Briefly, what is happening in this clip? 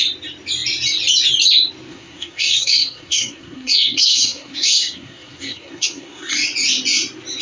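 Many caged lovebirds chirping and squawking together, in repeated high-pitched bursts with short gaps between them.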